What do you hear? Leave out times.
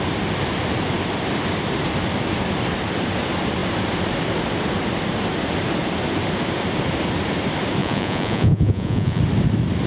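Heavy rain pouring down: a dense, steady hiss of a downpour.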